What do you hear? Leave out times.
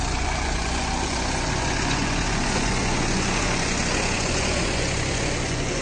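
Deutz-Fahr Agromaxx 4055E tractor's diesel engine running steadily while pulling a rigid cultivator through dry soil. The engine note shifts several times.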